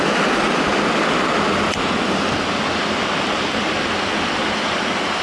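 Steady rushing outdoor background noise, with a single sharp click about one and a half seconds in.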